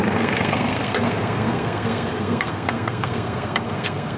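Steel ladle and spoon clinking against steel pots: a string of short, sharp metallic clicks, most of them in the second half, over steady street traffic noise.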